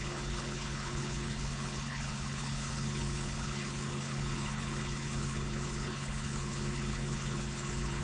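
Petrol pressure washer engine running steadily, with a constant hiss of high-pressure water spraying on concrete.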